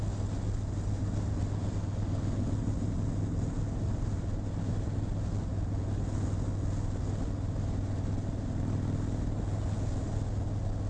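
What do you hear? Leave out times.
Harley-Davidson Breakout's V-twin engine running steadily at highway cruising speed, with wind and road rush over it.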